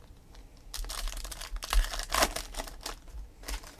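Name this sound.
card pack wrapper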